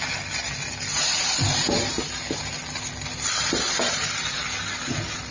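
Carabikang batter sizzling in the hot cups of a metal mould as more batter is poured in, the hiss swelling and easing every couple of seconds, with a few light ticks in between.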